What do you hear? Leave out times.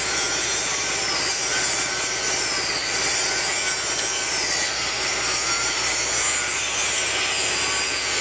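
Case backhoe loader's diesel engine running steadily under load as it holds up a heavy steel weighbridge plate.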